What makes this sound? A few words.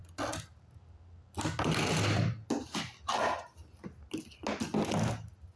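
electric chainsaw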